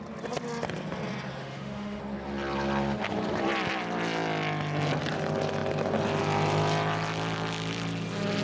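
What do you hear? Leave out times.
NASCAR Cup Chevrolet Camaro ZL1's V8 racing engine accelerating hard past on track.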